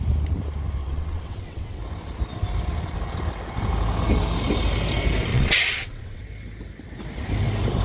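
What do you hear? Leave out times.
PT INKA KAUJR track recording railcar approaching and passing close by.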